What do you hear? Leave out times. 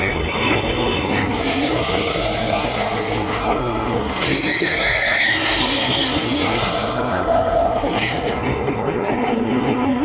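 Biz electric go-kart driven hard: the electric motor whines, its pitch rising and falling with speed, while the tyres squeal on the track surface in three stretches as the kart takes corners.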